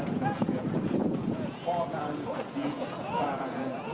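Hooves of a four-pony driving team running on turf, a quick uneven clatter, with the rattle of the marathon carriage behind them and speech over it.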